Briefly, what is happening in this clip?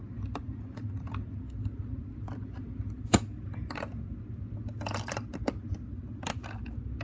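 Plastic Lego bricks clicking and rattling as they are pulled off and pressed back onto a Lego boat, in irregular clicks with a couple of sharper snaps.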